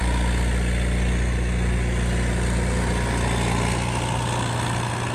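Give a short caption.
UTB U650 tractor's four-cylinder diesel engine running steadily.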